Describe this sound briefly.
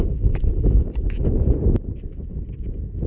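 Wind buffeting the camera microphone.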